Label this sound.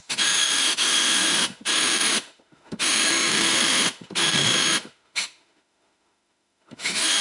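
cordless drill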